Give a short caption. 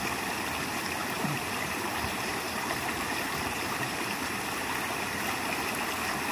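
Shallow river water flowing steadily over stones.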